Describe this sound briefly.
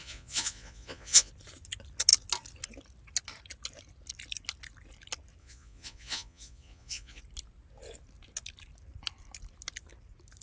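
People chewing and biting into fried catfish: a run of wet mouth clicks and crunches.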